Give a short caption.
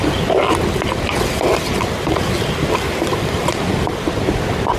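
Chopped red chilies and garlic frying in hot oil, sizzling with many sharp crackles and pops that come in two busy spells, over the steady rush of a stream.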